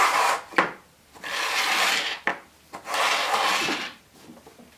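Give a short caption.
Plastic cups being slid across a hard tabletop as they are shuffled, scraping on the surface.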